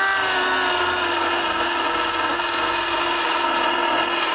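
A handheld power sander spins up with a quick rising whine, then runs at a steady pitch while sanding the paint on a car body panel. It is grinding down to the round low spot that shows where a factory spot weld, or nugget, sits.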